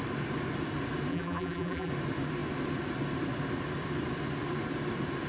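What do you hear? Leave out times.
Steady hum and hiss of a lit gas stove burner heating a lidded steel pot of soup.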